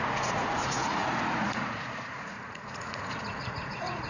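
A car passing on the street, its tyre and road noise fading away after about two seconds.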